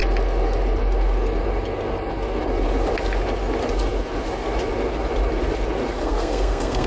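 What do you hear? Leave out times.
Four-wheel-drive vehicle crawling over a rocky trail, heard from inside the cabin: a steady low engine and tyre rumble, with scattered small clicks and rattles from stones under the wheels and the body.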